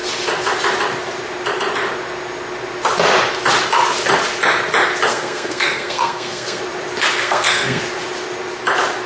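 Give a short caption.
Table tennis ball clicking off the bats and the table, in short irregular runs of light ticks.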